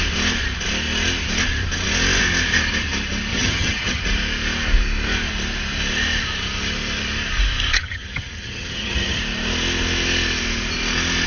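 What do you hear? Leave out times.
Can-Am Renegade XMR 1000 ATV engine running and revving up and down under load.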